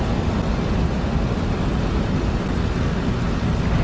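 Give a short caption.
Propeller-driven piston aircraft engine running steadily in flight, a dense rumble with a fast pulse.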